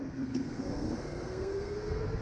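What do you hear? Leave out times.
Electric go-kart driving at speed.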